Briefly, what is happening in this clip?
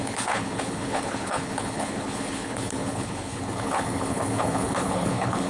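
Clear plastic blister tray crackling and clicking as an action figure is pried out of it by hand: scattered sharp clicks.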